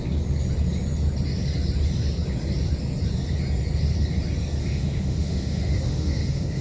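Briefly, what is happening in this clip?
Outdoor ambience: a steady low rumble.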